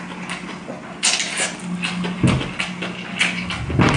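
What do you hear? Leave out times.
A person chewing mouthfuls of fried instant noodles, with short wet smacks and light clicks of chopsticks against a plate and a glass bowl.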